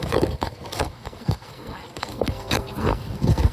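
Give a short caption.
Close handling noise on a phone microphone.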